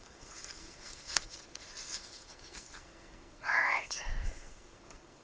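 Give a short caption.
Sewing machine running steadily at speed, stitching free-motion quilting.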